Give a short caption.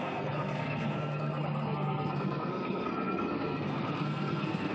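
2002 Ford F-250's 7.3 L Power Stroke turbo-diesel V8 idling steadily at high idle, still cold shortly after a cold start, heard through a 4-inch MBRP exhaust with muffler.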